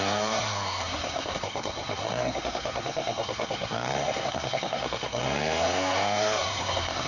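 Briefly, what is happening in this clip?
A minibike's small engine running on a stand, its throttle blipped so the revs climb and fall back several times.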